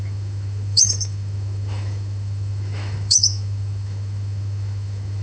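A degu giving two short, high-pitched squeaks, each a quick cluster of notes, about two and a half seconds apart, over a faint low hum. The squeaks are the calls that the owner calls sad degu sounds.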